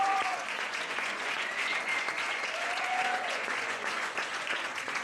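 Theatre audience applauding, a dense steady clapping that eases off slightly toward the end.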